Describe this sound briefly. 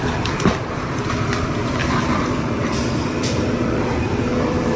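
Volvo EC480DL excavator's diesel engine running steadily as it digs.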